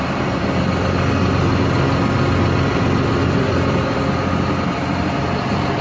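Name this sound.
tractor engine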